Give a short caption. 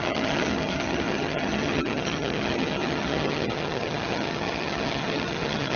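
Electric-hauled passenger train running past close by.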